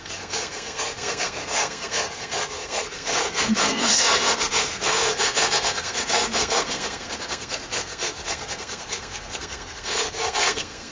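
Flat paintbrush brushed across watercolour paper in many quick sideways strokes, a faint scratchy rubbing, busiest around the middle, with a last short flurry near the end.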